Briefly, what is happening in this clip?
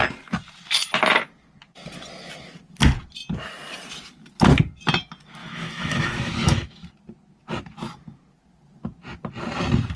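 Hand tools and metal parts on a chainsaw crankcase.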